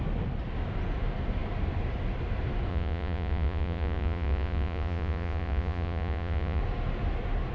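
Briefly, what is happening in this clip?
Steady low rumble of the ro-pax ferry Mega Express, its engines and machinery droning evenly as the ship moves in close.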